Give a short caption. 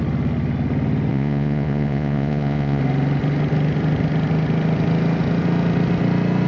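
Ducati Hypermotard 939's L-twin engine running under throttle.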